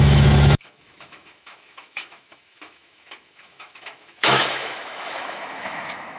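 A .357 revolver loaded with .38 Special rounds fires a single sharp shot about four seconds in, its echo dying away over a couple of seconds. Before it, a vehicle's running engine rumbles and cuts off abruptly about half a second in.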